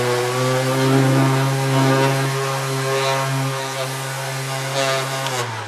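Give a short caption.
Cordless random orbital sander running steadily against a black-painted aluminum angle strip.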